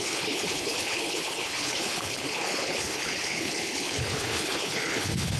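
Small shallow brook running steadily, water trickling over its bed. About five seconds in, louder low thuds and rumbling set in.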